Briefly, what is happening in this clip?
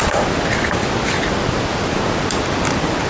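Small, sharp clicks and taps of quadcopter frame parts being handled and an Allen key fitted to screws at the corners of the chassis plate.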